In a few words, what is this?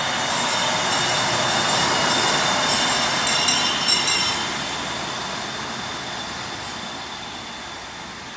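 diesel railcar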